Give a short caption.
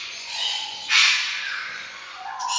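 African grey parrot calling.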